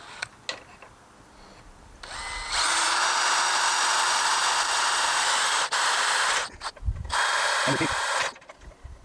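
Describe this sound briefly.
Cordless drill boring a hole through a fiberglass ladder rail.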